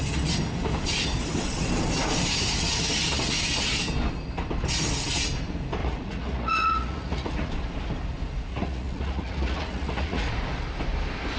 Train from Lamy to Santa Fe